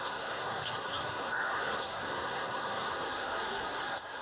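Heavy rain falling steadily, with a brief horn toot about one and a half seconds in and a few drip taps.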